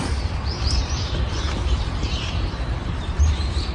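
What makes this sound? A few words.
bird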